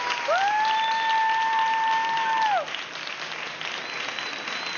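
Audience applauding, with one long high call held over the clapping for about two seconds. The call rises in pitch at its start and falls away at its end.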